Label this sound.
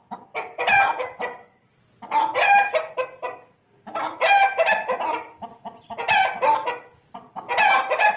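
chicken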